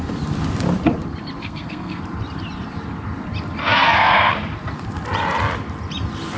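An animal calls twice, harsh and hoarse: a longer call just past three and a half seconds in and a shorter one about five and a half seconds in. Under it runs a low rumble, with one sharp click about a second in.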